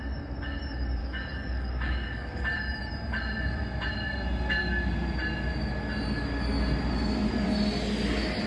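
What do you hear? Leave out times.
Bilevel commuter train pulling into a station platform, its wheels squealing in several high, steady tones as it brakes, with a few light wheel clicks.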